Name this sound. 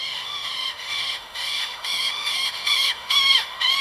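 bird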